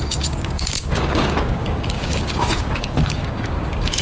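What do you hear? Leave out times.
Metal rope-access hardware jangling and clicking.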